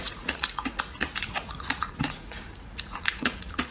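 Close-miked crunching and chewing of frozen ice, with many sharp, irregular crackles several times a second.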